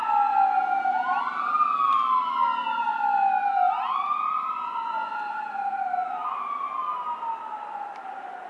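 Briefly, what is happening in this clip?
Fire rescue truck's siren wailing.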